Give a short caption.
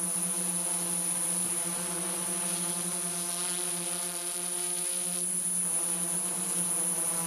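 Multirotor drone's motors and propellers buzzing steadily in flight, the pitch wavering slightly as the motor speeds change.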